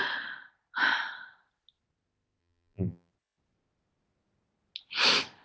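A woman's breathy exhales over a video call: two close together at the start and one more about five seconds in, with a short low knock near three seconds and dead silence between.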